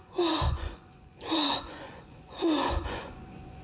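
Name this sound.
breathing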